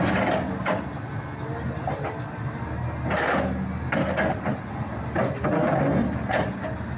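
Caterpillar excavator's diesel engine running steadily, with several short, louder sounds over it, the loudest about three and five and a half seconds in.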